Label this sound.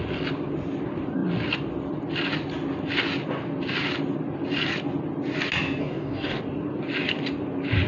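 dog brush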